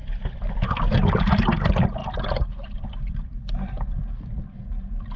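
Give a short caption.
Water sloshing and splashing around a waterproof action camera held half under the surface, with a hand-held peacock bass splashing in the shallows. A steady muffled low rumble, broken by several splashes.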